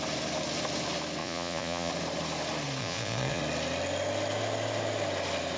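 4x4 SUV's engine running under load as its wheels spin in deep snow, throwing snow without the vehicle getting free. The revs dip about two and a half seconds in, pick up briefly, then settle lower.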